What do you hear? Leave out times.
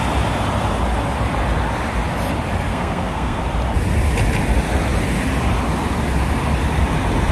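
City road traffic.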